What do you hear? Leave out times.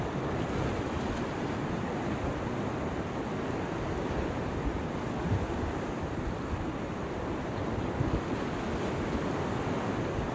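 Steady rush of a fast, swollen river running over rocks and through rapids, with some wind buffeting the microphone.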